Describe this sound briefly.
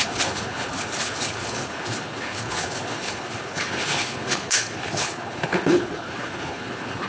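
Kitchen handling noise while seasoning food.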